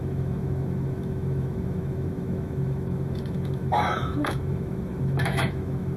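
Steady low hum at the workbench, broken in the second half by two short breathy huffs, about a second apart, with a light click between them.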